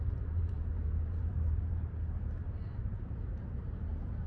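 Outdoor city ambience: a steady low rumble with people talking in the background.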